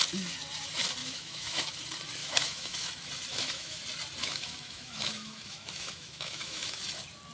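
Fodder grass stalks being cut by hand, a sharp rustling crunch about once a second as each handful is cut.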